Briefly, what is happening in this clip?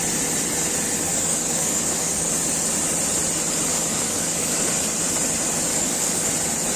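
Combine harvester running close by while its unloading auger pours wheat into a tractor trolley.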